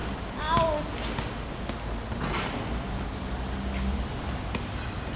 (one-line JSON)
{"title": "AfricanTide, Igglehorst, Dortmund - Corinas ball game...", "date": "2017-05-15 10:15:00", "description": "Corina is one of the ladies looking after the children at AfricanTide Igglehorst.", "latitude": "51.51", "longitude": "7.41", "altitude": "87", "timezone": "Europe/Berlin"}